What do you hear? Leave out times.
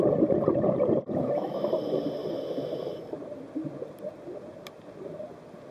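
A scuba regulator releasing bursts of exhaled bubbles, heard underwater.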